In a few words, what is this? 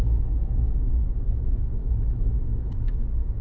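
car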